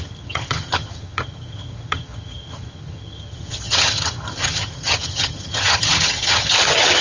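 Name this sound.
footsteps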